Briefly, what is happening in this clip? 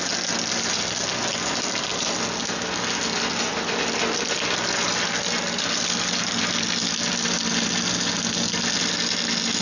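Water gushing steadily during watering, with a faint steady hum underneath.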